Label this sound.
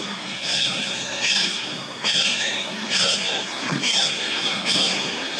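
animal call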